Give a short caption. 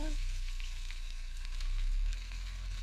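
Food sizzling and frying in a frying pan, a steady high hiss.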